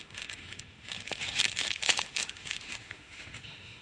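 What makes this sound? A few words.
leaves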